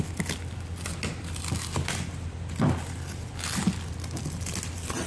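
Plastic wrapping crinkling and rustling as it is cut and pulled off a clear plastic hopper, with scattered crackles and one sharper knock about three seconds in.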